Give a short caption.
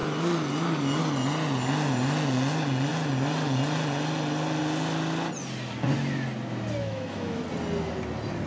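Pro Stock semi truck's diesel engine at full throttle, pulling the sled on a steady, loud note.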